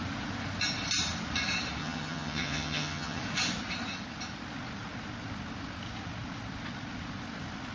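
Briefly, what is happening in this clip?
Light metal clinks as an exhaust header is fitted to a scooter's cylinder head.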